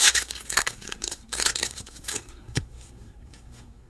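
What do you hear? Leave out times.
Trading-card pack wrappers being torn open and crinkled by hand, in three noisy spells.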